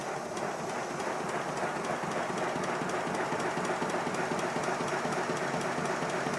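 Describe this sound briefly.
Model steam locomotive running on compressed air with its wheels turning freely, giving a rapid, even clatter of exhaust beats and motion.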